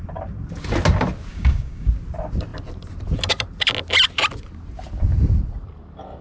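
Handling noise from a rod and a conventional fishing reel: a series of clicks, knocks and short scrapes as the reel and line are worked by hand, over a steady low rumble.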